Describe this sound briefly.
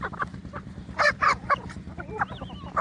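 A flock of Aseel chickens feeding on scattered grain and clucking softly almost without a break.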